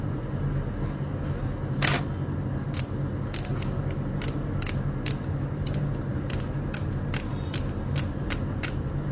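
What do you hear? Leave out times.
Canon EOS 6D main dial being turned to test it after its rubber was replaced.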